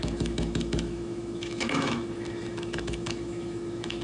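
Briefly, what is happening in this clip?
Cotton swabs dabbing paint onto paper on a wooden table: many light, irregular taps.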